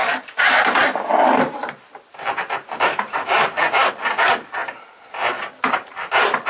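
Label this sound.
scraping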